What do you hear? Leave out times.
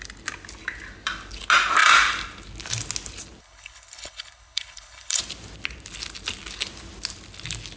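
Hands working sticky slime and bead-filled floam, giving irregular crackling and squelching pops as the slime is stretched and the foam beads are squeezed.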